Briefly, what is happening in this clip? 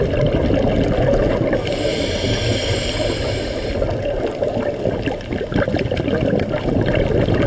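Underwater sound of a scuba diver breathing through a regulator.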